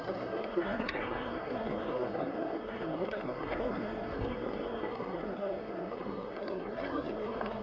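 A river rushing steadily, a continuous hiss of flowing water, with a faint click about a second in.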